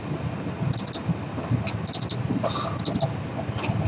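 Computer mouse clicking: four short bursts of quick clicks, about one a second.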